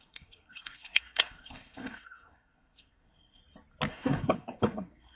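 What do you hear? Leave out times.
Large plastic toy building blocks clicking and clattering as they are handled and pressed together, in scattered groups of knocks.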